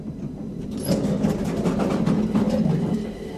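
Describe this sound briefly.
Hydraulic elevator car travelling in its shaft.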